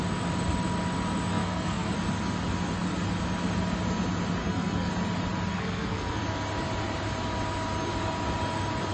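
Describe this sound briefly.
Steady low electrical and machinery hum in a machine hall.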